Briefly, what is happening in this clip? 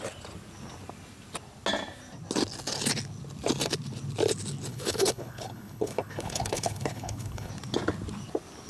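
Bell peppers being cored and cut on a large steel platter: irregular taps and clinks of peppers and a knife against the metal plate.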